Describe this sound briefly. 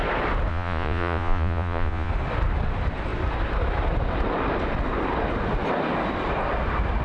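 Airbus A330-300 jet engines at takeoff power as the airliner takes off and climbs away: a loud, steady roar and rumble.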